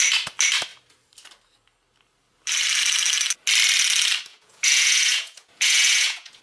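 Wooden rubber band machine pistol firing: three short clattering bursts, a pause of about two seconds, then five bursts of nearly a second each, a fast rattling run of clicks as the mechanism releases band after band on full auto.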